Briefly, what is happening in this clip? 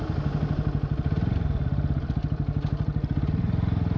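Bajaj Pulsar NS160 BS6's single-cylinder engine running while the bike is ridden.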